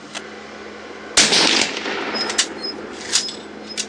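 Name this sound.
rifle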